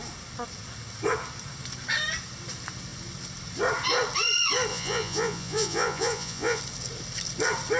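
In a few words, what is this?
chicken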